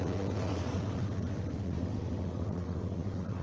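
Road traffic: a motor vehicle's engine running close by as a steady low hum, under the steady wash of passing cars.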